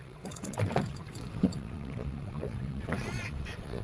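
Sound on board a small fishing boat at sea: a steady low rumble of boat and water with some wind, and a few sharp clicks and knocks about a second in while a tuna is being fought on a spinning rod. A short wavering high sound comes about three seconds in.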